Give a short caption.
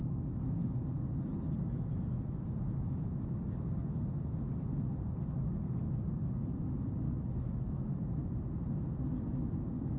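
Cabin noise of a Boeing 737 in flight: the steady low drone of the engines and airflow, with a fainter hiss above it.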